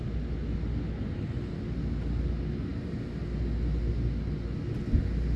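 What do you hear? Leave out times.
Wind rumbling on the microphone outdoors, a steady low noise that swells and dips.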